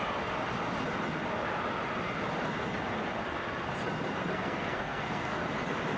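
Container wagons of a long mixed freight train rolling past on steel rails: a steady rumble of wheels on track.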